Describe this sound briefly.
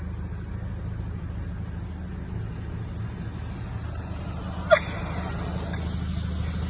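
Car engine idling, a steady low hum heard from inside the cabin.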